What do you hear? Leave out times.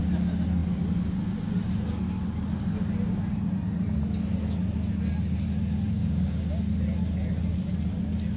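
A vehicle engine idling steadily close by, a constant low hum over wet-street traffic.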